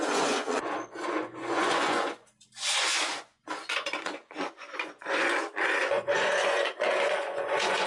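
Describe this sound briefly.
Steel parts being handled on a workbench: repeated metal clattering, rubbing and scraping.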